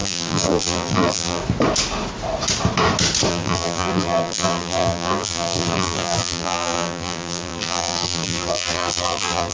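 Irish Setter pawing and scrabbling at a soccer ball stuck under a cart, making a run of irregular sharp knocks and scrapes, with thin whimpering in between.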